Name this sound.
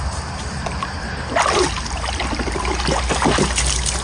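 water splashing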